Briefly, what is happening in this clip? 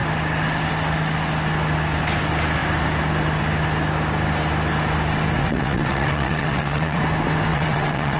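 Freight train of autorack cars rolling past, a continuous rumble of wheels on rail with a steady low hum.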